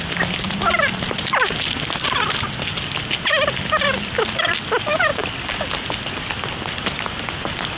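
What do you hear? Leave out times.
Footsteps crunching on a gravel forest path, an irregular run of small clicks.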